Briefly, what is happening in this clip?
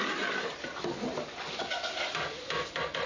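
A long-handled metal ladle stirring in a large aluminium cooking pot, scraping and knocking against the pot as it is pulled through the thick stew.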